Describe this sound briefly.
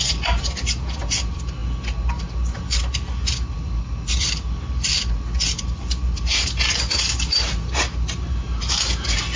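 Metal parts clinking and scraping as a long metal rod tool and a washer are handled, in irregular short clicks.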